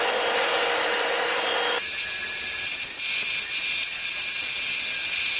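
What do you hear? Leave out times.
Bandsaw running and cutting a wooden paddle blank: a steady hiss of the blade through the wood over the motor's hum. The tone shifts abruptly a few times.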